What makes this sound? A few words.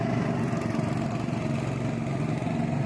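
go-kart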